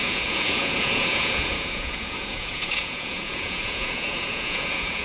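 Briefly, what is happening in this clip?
Rough sea surging and foaming through a narrow rocky gully, a steady wash of surf noise picked up by an action camera's microphone.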